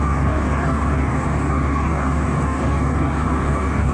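Steady engine drone of a sewer-cleaning truck running its pump to clear the blocked manhole line, with a constant high whine above it.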